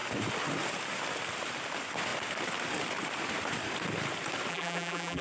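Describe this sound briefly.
Light drizzle falling on leaves and swamp vegetation: a steady soft hiss dotted with scattered drop ticks. Soft rustling of wet undergrowth as someone pushes through it.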